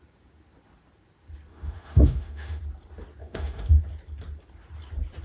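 Irregular dull low thumps with light rustling, the loudest about two seconds in, from a person and a German Shepherd moving and being handled close to the microphone.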